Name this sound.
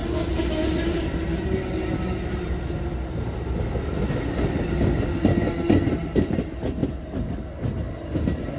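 passenger train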